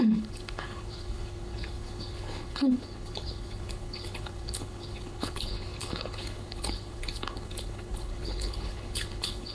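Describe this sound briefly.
Close-up mouth sounds of biting and chewing a soft flaky custard pastry with a mochi layer.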